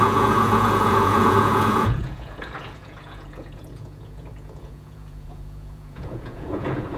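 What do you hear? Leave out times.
Hoover Dynamic Next front-loading washing machine in its wash phase, the drum tumbling wet laundry with soft irregular thuds and sloshing.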